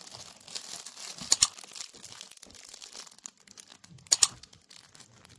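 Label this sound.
plastic wrapper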